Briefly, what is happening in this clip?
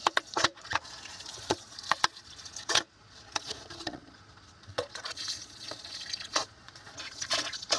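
Water from a watering can sprinkling onto potted cacti, with irregular pattering as drops and streams hit the soil and the plastic and terracotta pots.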